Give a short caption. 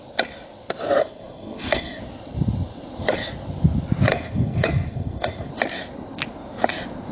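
Knife chopping garlic cloves on a wooden cutting board.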